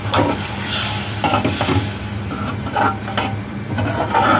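Steel spoon stirring a thin tomato-onion curry masala in a metal kadhai, scraping and clicking against the pan a few times, over a faint sizzle.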